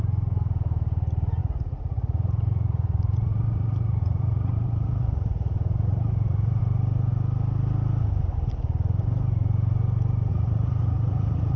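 Motorcycle engine running steadily while the bike is ridden through shallow surf on wet sand. The engine note dips briefly three times, about one and a half, five and a half and eight and a half seconds in.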